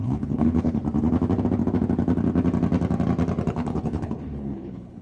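Mini pulling truck's engine running hard at high revs, loud and steady, then fading away over the last second or so.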